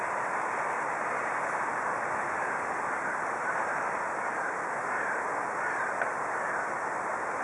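Steady outdoor rushing noise, with a few faint short calls in the middle and two sharp clicks, one right at the start and one a little after six seconds in.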